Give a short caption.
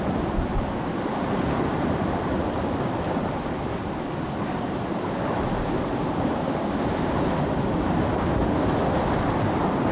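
Strong wind buffeting the microphone in uneven gusts, a steady rushing noise with low rumbling that swells and fades.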